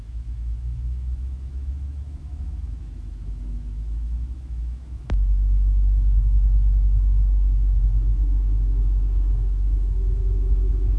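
Steady low rumble with a single sharp click a little over halfway through, after which the rumble is louder.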